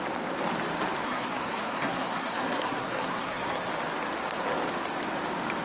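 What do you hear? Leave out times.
Steady patter of rain, with scattered sharp drip ticks.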